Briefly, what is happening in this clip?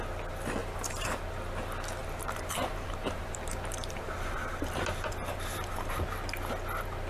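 Close-miked chewing and crunching of deep-fried kale: a scatter of small crisp crackles over a low steady hum.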